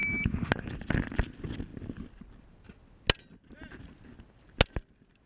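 Shot timer's start beep, a single high tone about half a second long, followed by the rustle of the shooter moving in a car seat and a few sharp cracks later on.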